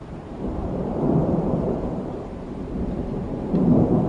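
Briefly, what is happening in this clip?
Rolling thunder.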